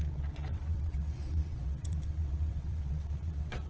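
A few faint, light clicks and taps of the perforated metal cover being handled and fitted back onto the receiver chassis, over a steady low hum.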